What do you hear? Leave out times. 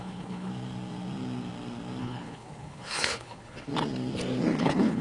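Domestic cat growling low and steady with a banknote clamped in its mouth, a possessive warning to keep its prize. Two long growls.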